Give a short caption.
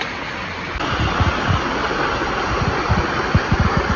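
Steady rush of flowing water.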